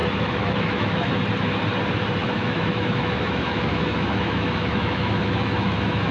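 Steady drone of heavy diesel machinery running without a break, with a low hum and a faint constant tone.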